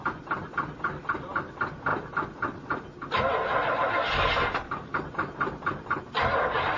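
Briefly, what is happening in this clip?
The 1978 GMC Suburban's engine in 12-degree cold, started without choke, running unevenly.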